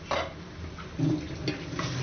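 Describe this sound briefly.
Onions and ginger-garlic paste sizzling in hot oil in a pressure cooker, stirred with a ladle that clicks and scrapes against the pot.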